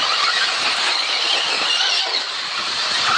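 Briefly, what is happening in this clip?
Radio-controlled 1:10 4WD off-road buggies racing, with the high-pitched, wavering whine of their electric motors and drivetrains rising and falling as they accelerate and brake around the track.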